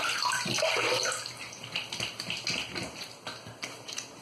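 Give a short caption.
Water splashing at a bathroom sink as a shaver rinses off between shaving passes, in three bursts.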